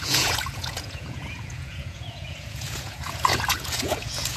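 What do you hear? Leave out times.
Hands sloshing and splashing in shallow muddy water among water hyacinth, in irregular bursts over a steady low hum.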